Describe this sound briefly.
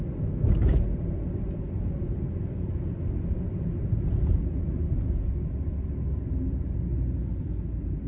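A car driving along a city street: steady low engine and tyre noise, with three short knocks spread through it.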